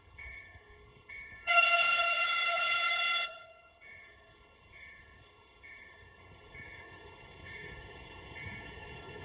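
A level-crossing warning signal beeps in a repeating tone pattern about once a second. About two seconds in, a PLK WMB-10 rail vehicle sounds one loud horn blast lasting nearly two seconds, its warning signal at the Rp1 sign. Its running noise then grows steadily louder as it approaches the crossing.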